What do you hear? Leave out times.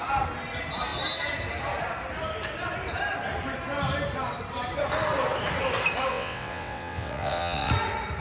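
Basketball bouncing on a wooden gym floor, in several runs of thuds, with voices echoing through a large gym.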